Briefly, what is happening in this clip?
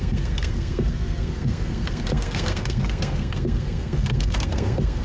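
Heavy rain on a moving car: sharp drops tick irregularly over a steady low rumble and a constant hiss of rain.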